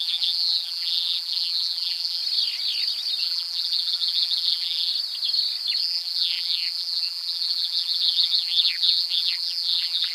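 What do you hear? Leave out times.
Dense outdoor chorus of insects and birds: a steady high insect trilling with many quick falling chirps layered over it throughout.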